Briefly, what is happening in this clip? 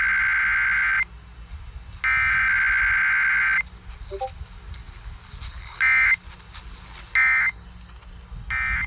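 Emergency Alert System SAME data tones heard over AM radio.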